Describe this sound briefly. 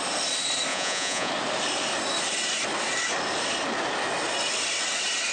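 Steel wheels of a slow-moving diesel-hauled train squealing and grinding against the rails: a continuous rasping noise with thin high squeals running through it.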